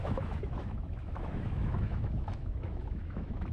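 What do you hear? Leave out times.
Steady wind rushing over the microphone, with choppy ocean water splashing and slapping against the hull of a Sea-Doo fishing jet ski.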